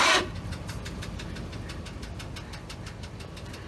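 A brief, loud rushing burst just after the start. Then a vehicle engine idling steadily, a low rumble with faint even ticking.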